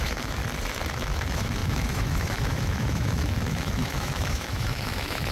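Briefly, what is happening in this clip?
Steady rain falling, a dense patter over a low rumble.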